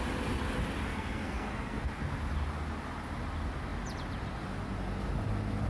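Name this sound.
traffic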